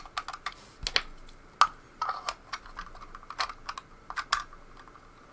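Hard plastic parts of a 3D-printed lever lock clicking and tapping as the lock is handled and its tight-fitting cover pressed back on: a run of irregular light clicks, with a sharper knock about one and a half seconds in.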